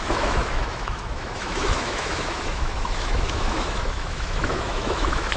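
Wind buffeting the microphone with a steady low rumble, over choppy lake water washing against the bank.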